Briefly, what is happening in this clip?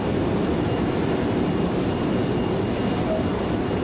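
Long metro-station escalator running, heard while riding it.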